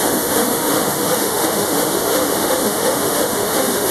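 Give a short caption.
Sakurai 472 ED II four-colour sheet-fed offset printing press running: a loud, steady mechanical din with no changes.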